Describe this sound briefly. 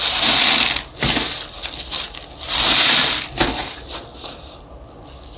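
Sponge loaded with pink soap paste squeezed and worked by a gloved hand in a sink of foam: five wet squelching swells.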